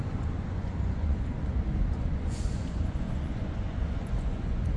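Steady low rumble of city traffic, with a brief hiss about two seconds in.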